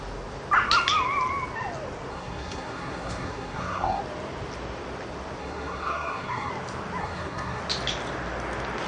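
Sharp double clicks of a dog-training clicker, about half a second in and again near the end, with high wavering animal calls in between; the loudest is a wavering call that falls in pitch just after the first click.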